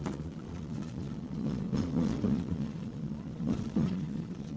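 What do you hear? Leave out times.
Interior of a moving tram: a steady low rumble of the car running on its rails.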